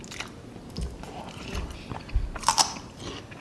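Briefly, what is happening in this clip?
Close-miked crunching bites and chewing of raw celery sticks.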